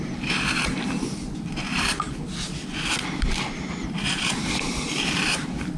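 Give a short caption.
Small No. 11 carving gouge (veiner) cutting short strokes into wood to texture a carved figure's hair.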